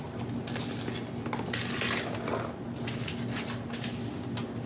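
Light clicks and knocks of things being handled and set down on a kitchen counter, over a faint steady hum.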